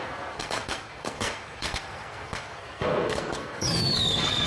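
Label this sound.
fireworks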